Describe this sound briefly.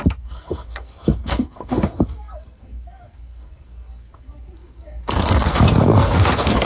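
Irregular rustling and scraping as a yellow flexible gas line is pulled by hand up through the plastic sheeting under a house.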